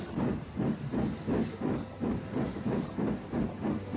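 Steam locomotive chuffing at a steady pace, about three exhaust beats a second, each with a hiss of steam, over a low steady hum.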